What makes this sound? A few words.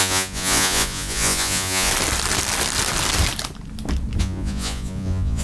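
plastic bag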